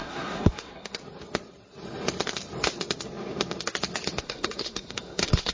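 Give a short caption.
Firework fountains hissing as they spray sparks, with dense sharp crackling pops throughout and matchsticks flaring along the chain.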